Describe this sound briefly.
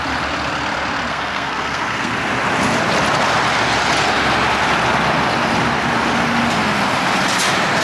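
Boeing 777-300 airliner's twin turbofan engines at takeoff thrust.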